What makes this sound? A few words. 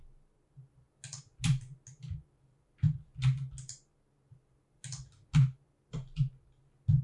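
computer keyboard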